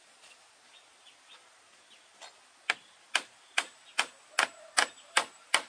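Claw hammer driving a nail through a thick wooden plank into a wooden-pole gate frame. There are eight evenly spaced blows, about two and a half a second, starting about three seconds in.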